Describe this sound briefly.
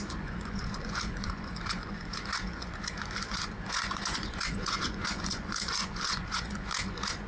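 A 30th Anniversary Rubik's Cube's plastic layers clacking and scraping as they are turned in fast bursts of finger moves, with short pauses between. The cube has only a few drops of Silk lube and still turns stiffly, like an unlubed budget cube.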